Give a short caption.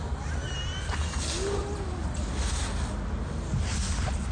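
Outdoor city ambience: a low steady rumble of distant traffic with a few faint bird chirps.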